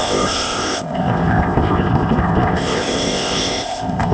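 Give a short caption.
Scuba diver breathing through a regulator underwater.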